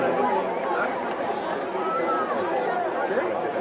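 Crowd chatter: many people talking at once, their voices overlapping into a steady babble with no single voice standing out.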